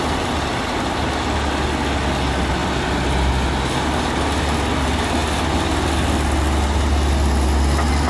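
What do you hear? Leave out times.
Caterpillar crawler excavator's diesel engine running steadily under working load as it digs and swings, a strong low hum that swells and eases a little with the hydraulic work.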